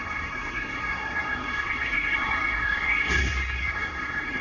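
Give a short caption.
Whine of a Stadtbahn train's electric drive echoing up from the platforms: several steady high tones that step up and down in pitch, over a low rumble.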